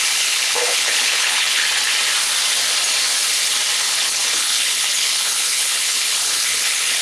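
Pressure-boiled taro cormels (gati kochu) frying in hot mustard oil in an aluminium kadai as they are stirred with a spatula: a steady, even sizzle.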